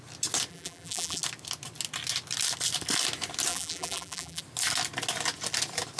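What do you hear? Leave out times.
Foil wrapper of a hockey card pack being handled and torn open.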